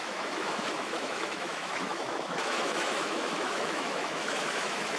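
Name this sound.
water waves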